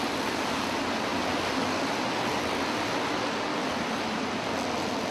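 A pack of speedway motorcycles with JAP single-cylinder engines racing together, a dense, steady, loud engine noise.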